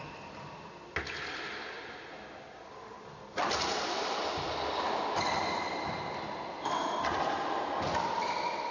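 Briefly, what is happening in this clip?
Racquetball rally: about a dozen sharp cracks of the ball off racquets and walls, each ringing with the echo of the enclosed court. Short high squeaks of sneakers on the hardwood floor come between the hits.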